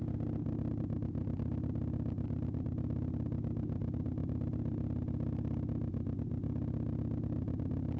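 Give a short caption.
Drag-racing motorcycle engine revving up and down in blips.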